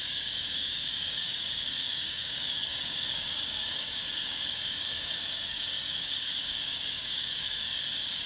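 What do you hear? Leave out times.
A steady, high-pitched chorus of insects that runs on without a break, over a low rush of small waves breaking on the beach.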